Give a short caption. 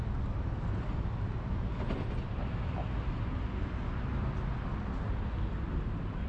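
Busy street ambience: a steady rumble of road traffic beside the walkway, with passers-by talking.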